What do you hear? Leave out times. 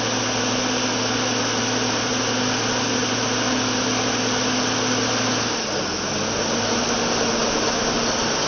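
Small crawler dozer's diesel engine running steadily under load, growing louder as it comes closer.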